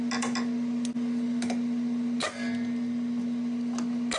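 Socket ratchet clicking in short strokes as it runs down the clutch-assembly bolt, then an impact wrench hammering briefly near the end to tighten it. A steady hum runs underneath throughout.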